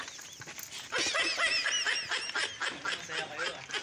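A man laughing: soft snickering, then about a second in a fast run of short, high-pitched bursts of laughter, about six a second.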